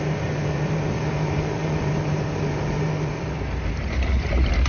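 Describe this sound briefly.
Motorboat engine running steadily under way, with wind and water noise.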